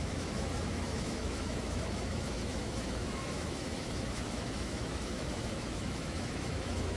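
Illuminated fountain jet splashing steadily into its tiled pool: a continuous rush of falling water with a low rumble underneath.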